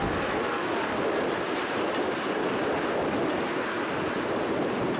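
Jet engines of an Airbus A321 airliner on final approach with landing gear down, a steady loud roar.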